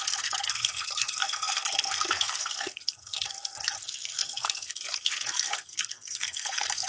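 Water running from a blue plastic tap into a metal basin: a steady splashing stream, briefly quieter a little over two and a half seconds in.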